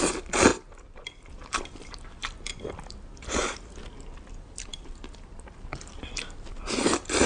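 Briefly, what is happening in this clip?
Close-miked eating of spicy fire noodles.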